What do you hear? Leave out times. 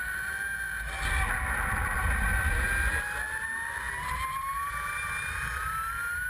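Lightning LS-218 electric superbike's drivetrain whining at speed over a rush of wind on the onboard microphone, with no combustion engine note.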